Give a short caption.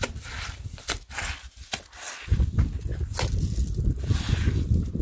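Mortar work on a cinder-block wall: sharp knocks and scrapes as wet mortar is scooped from a metal wheelbarrow and pressed onto the blocks.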